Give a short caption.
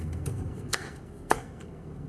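Knife cuts through firm vegetables onto a wooden chopping board. A crinkle-cut knife slices potatoes and carrots.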